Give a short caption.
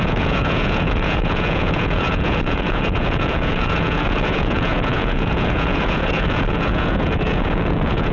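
A vehicle driving steadily at road speed: loud, unbroken road, engine and wind noise, with wind buffeting the microphone.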